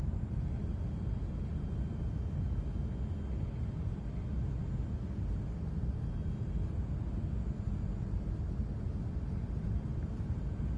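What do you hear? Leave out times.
Steady low roar inside the cabin of an Airbus A380-800 climbing after takeoff: engine and airflow noise, even throughout, with a few faint steady high-pitched tones above it.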